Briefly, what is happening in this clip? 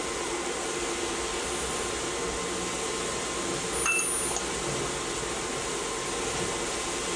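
Vegetables steaming in a skillet on a portable induction cooktop: a steady hum and hiss, broken by a few sharp clinks of a stirring utensil against the pan.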